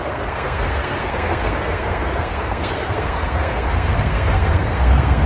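Fast-flowing river water rushing steadily past stones. A low rumble lies underneath and swells toward the end.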